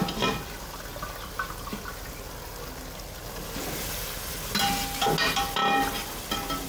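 Metal slotted spoon and ladle clinking and scraping against a steel karahi, with a few ringing clinks at the start and a quick run of them about five to six seconds in, as whole spices are picked out of the chicken masala. The masala sizzles faintly in between.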